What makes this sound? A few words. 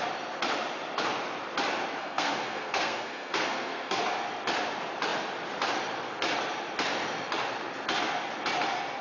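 forging hammer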